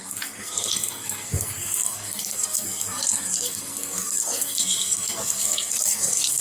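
Potato-stuffed dough rolls deep-frying in hot oil: a steady sizzle full of small crackles and pops. The rolls are left unturned while their outside firms up.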